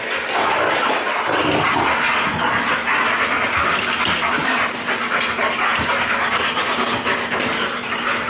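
A wolfdog and a Labradoodle panting hard as they play-wrestle, with scattered small clicks and scuffles of paws on a tile floor.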